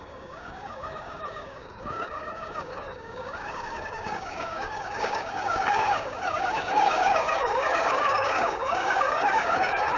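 Electric motors and gearboxes of RC scale crawler trucks whining, the pitch warbling up and down with the throttle as they crawl through mud. The whine grows louder about four seconds in as the trucks pass close by.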